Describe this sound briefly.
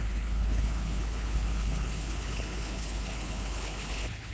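Wind rumbling on the phone's microphone over a steady rushing outdoor hiss of stormy weather.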